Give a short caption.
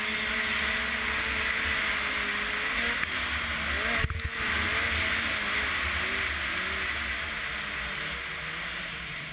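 Snowmobile engine running under changing throttle: its pitch sinks.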